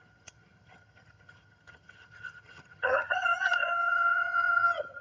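A rooster crowing once: one long call of about two seconds, starting about three seconds in, rising at the start and then held level, loud.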